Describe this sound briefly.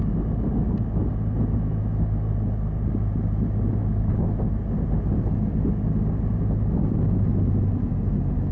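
Motorcycle engine running at a steady cruise, with wind rumbling on the microphone.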